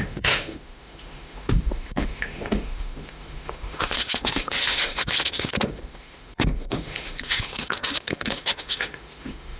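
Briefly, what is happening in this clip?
Clicks, taps and knocks of a metal Moen cartridge puller being screwed onto a Moen 1222 shower cartridge's stem and adjusted against the valve body.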